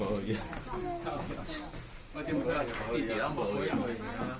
Chat, Tourist, Tourist Scenic Area, At the lake
Sony PCM D50+ Soundman OKM II